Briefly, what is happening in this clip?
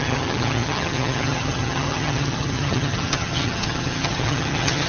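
Boat engine running at a steady low hum.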